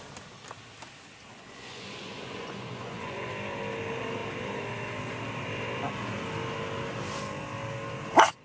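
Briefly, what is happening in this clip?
Shih Tzu barking sharply inside a car in an automatic car wash.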